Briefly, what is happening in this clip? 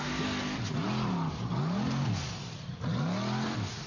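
Formula Offroad buggy's engine running hard under load as it claws up a steep dirt hill.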